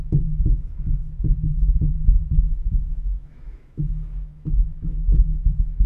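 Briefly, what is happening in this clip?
Marker writing on a glass lightboard, picked up as an irregular run of low thuds and rubbing strokes.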